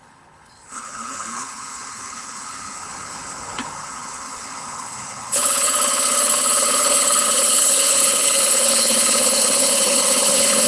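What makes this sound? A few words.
wood lathe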